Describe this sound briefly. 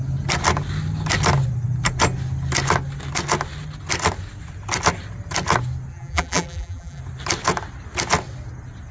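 1943 Hermes Baby portable typewriter being typed slowly, key by key.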